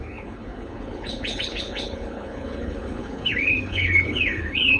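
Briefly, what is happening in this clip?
A caged pancawarna songbird singing.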